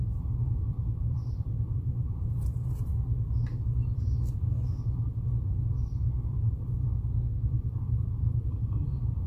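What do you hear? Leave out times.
A steady low hum of room background, with faint, scattered light clicks and taps from a small brush dabbing glitter onto a wet acrylic pour painting.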